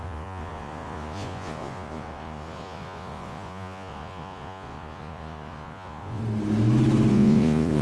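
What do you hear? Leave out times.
Steady rumble of a passing freight train mixed with road traffic.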